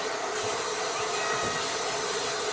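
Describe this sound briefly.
SR rebuilt 'West Country' class 4-6-2 steam locomotive No.34028 Eddystone departing and passing close by, with a loud steady hiss of steam.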